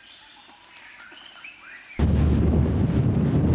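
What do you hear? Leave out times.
Birds chirping faintly over a quiet outdoor background.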